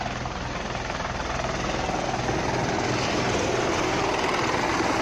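Helicopter approaching the helipad to land, its rapid rotor beat and engine noise growing steadily louder as it comes closer.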